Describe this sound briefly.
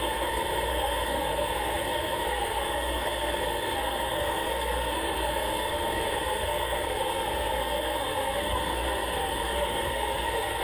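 Steady drone of an aircraft in flight, engine and rushing air together, holding the same pitch and level with no change.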